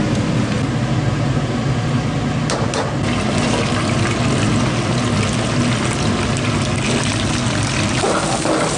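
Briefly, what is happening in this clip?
King oyster mushrooms sizzling as they are stir-fried.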